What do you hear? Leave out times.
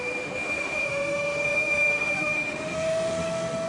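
Metal lathe taking a dry cut on a steel bar without coolant.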